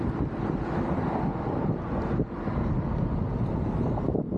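Wind buffeting the microphone of a bike-mounted action camera while riding a road bike: a steady, dense low rushing noise.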